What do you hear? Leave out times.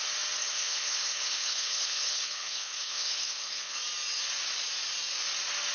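Angle grinder with a thin cut-off disc running at steady speed with an even whine, cutting slots out of a steel barrel hinge clamped in a vise to form its knuckles.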